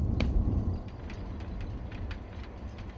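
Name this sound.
gunshot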